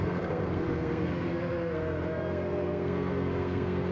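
Motor scooter's small engine running steadily while cruising, with wind noise on the microphone.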